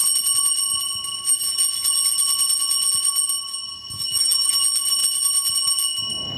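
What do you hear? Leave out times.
Altar bells rung at the elevation of the chalice during the consecration: two long shaken peals of bright ringing.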